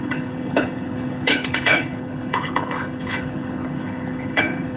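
A metal spoon clinking against a steel pot, a series of sharp clinks with a quick flurry about one and a half seconds in, as gulab jamun are scooped out of their sugar syrup.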